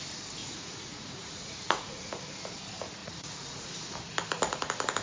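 Ping-pong balls bouncing on a hardwood floor: one sharp bounce about two seconds in and a few lighter ticks after it, then near the end a ball bouncing in a quickening run of ever-shorter bounces as it comes to rest.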